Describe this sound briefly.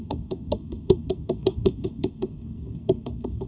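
Handling sounds: a plastic bag rustling.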